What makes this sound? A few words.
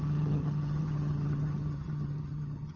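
motorcycle engine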